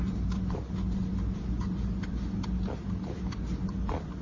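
Kinetic sand being pressed and stamped with a small round plastic tool, giving soft, irregular crunching clicks, a few each second, over a steady low hum.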